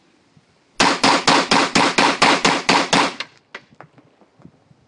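Fort-12G gas pistol firing about ten 9 mm P.A.K. blank rounds in rapid succession, roughly four shots a second, the slide cycling each round without a stoppage. One light click follows the string.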